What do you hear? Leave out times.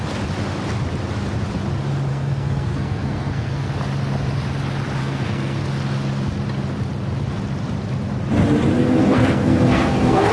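Motor yachts' inboard engines droning as the boats run through an inlet, over the rush of wake and surf, with wind buffeting the microphone.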